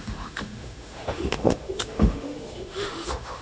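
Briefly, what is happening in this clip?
Close-up eating sounds of a man chewing rice and smoked pork with his mouth: irregular wet smacks and clicks of lips and tongue.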